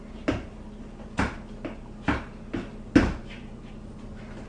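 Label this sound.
mixing bowl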